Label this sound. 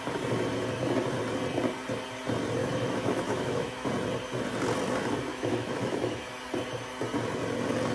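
hand mixer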